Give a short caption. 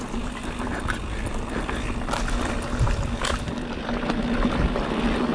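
Mountain bike rolling down a dry dirt trail: tyre rumble, wind on the microphone and knocks and rattles over bumps, with a steady buzz underneath.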